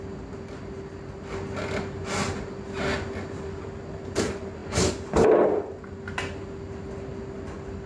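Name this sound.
handling noise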